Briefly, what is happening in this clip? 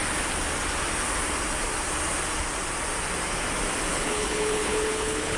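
Boeing 777-200ER's Rolls-Royce Trent 800 jet engines running at taxi power, a steady jet rush.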